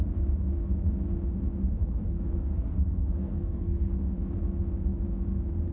drone record in city and processed